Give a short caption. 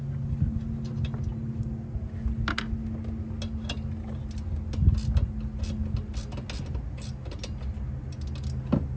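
Hands twisting and pushing a tight-fitting sleeve over its O-rings onto a BMW 335i throttle body.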